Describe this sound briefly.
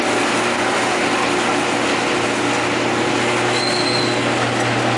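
Electric garage door opener raising a sectional garage door: a steady mechanical hum with the even noise of the door travelling up its tracks.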